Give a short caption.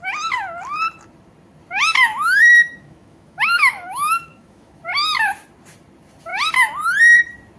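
Indian ringneck parakeet calling in a steady series.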